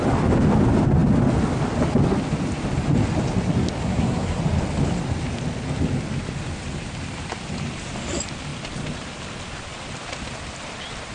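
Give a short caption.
Rain falling with rolling thunder.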